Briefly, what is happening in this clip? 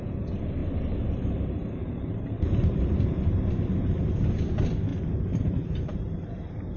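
Steady low rumble of city road traffic.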